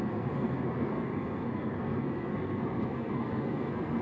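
Steady road and engine noise of a car, heard from inside the moving car's cabin.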